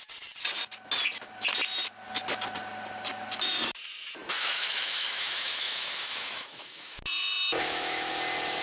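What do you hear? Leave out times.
A steady machine hum.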